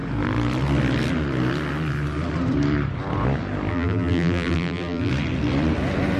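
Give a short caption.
Motocross bike engines revving hard, their pitch rising and falling again and again as the riders accelerate, shift and back off.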